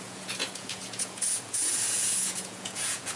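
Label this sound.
charcoal drawing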